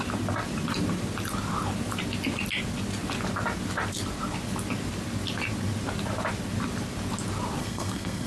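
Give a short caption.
Close-miked eating: chewing and mouth clicks as a man eats spoonfuls of food, with light clicks of a plastic spoon against a plastic bowl. The small sharp clicks come irregularly throughout.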